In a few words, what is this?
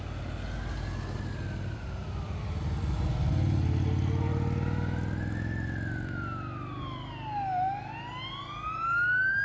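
siren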